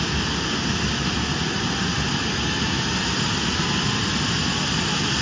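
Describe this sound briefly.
Helicopter running close by: a dense, steady rush of engine and rotor noise, with a thin whine rising slowly in pitch.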